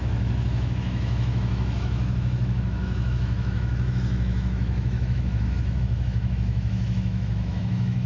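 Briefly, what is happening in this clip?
Amtrak California diesel-electric passenger train moving past at close range.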